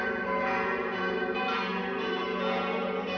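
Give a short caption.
Church bells in a bell tower ringing together in a continuous peal, the strokes of several bells overlapping without a pause.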